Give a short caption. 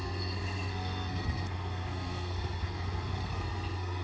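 Bulldozer's diesel engine running under load with a steady low drone.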